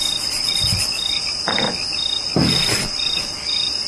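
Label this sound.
file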